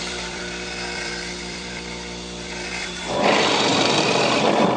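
Bench grinder running with a steady motor hum while a large drill bit, spun in a cordless drill, has its rim ground down against the wheel to shrink the hole it cuts. About three and a half seconds in this gives way to a louder, rushing drill press boring into pine with the resized bit, which stops near the end.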